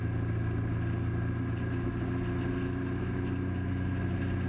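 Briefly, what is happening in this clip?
1998 Triumph Sprint 900's three-cylinder engine running at a steady cruise, with road and wind noise.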